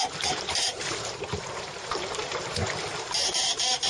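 Water splashing against the hulls of a small sailing trimaran under way: a run of short splashes in the first second, then a denser rush of spray near the end.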